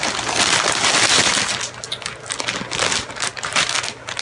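Plastic packaging bag crinkling and rustling as it is pulled open by hand: a dense rustle for the first couple of seconds, then scattered crackles.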